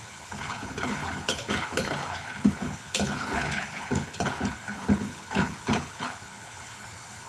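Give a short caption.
A perforated steel slotted spoon scrapes and clinks against a metal pot as it stirs banana chips deep-frying in hot oil, over the steady sizzle of the oil. The stirring comes in two spells.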